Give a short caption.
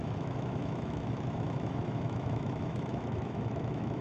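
Truck diesel engine idling steadily, heard from inside the cab.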